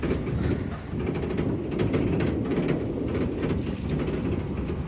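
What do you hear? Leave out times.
A car driving slowly over a rough dirt track, heard from inside: a steady low engine and road rumble with frequent knocks and rattles as it rides the bumps.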